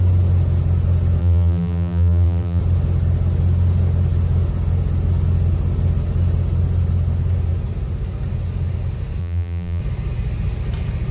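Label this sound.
truck engine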